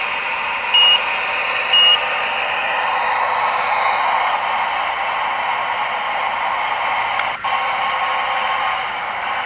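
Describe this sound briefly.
Radio-controlled hydraulic excavator working.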